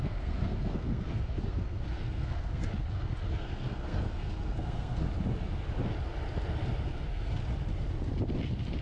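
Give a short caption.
Wind buffeting the microphone of a mountain bike on a fast downhill, mixed with the rumble of the bike rolling over the trail.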